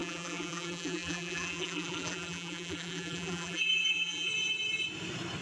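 Steady road traffic noise, with a vehicle horn sounding for about a second starting about three and a half seconds in.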